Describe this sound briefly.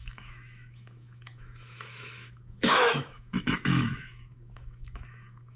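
Wet clicking and sucking mouth noises from a man working a large cinnamon-flavoured hard lollipop in his mouth, with breathy exhalations.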